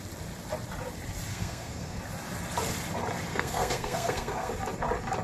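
Milk going into hot cooked masala in a steel kadai and a steel ladle stirring it through, over a steady low rumble.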